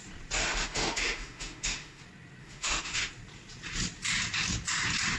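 A façade paint roller on a telescopic pole is rolled through joint compound over drywall tape on a ceiling. It makes a series of short noisy strokes in irregular clusters, with a quieter gap about two seconds in.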